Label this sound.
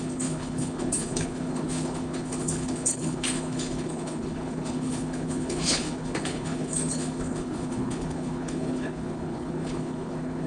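cutlery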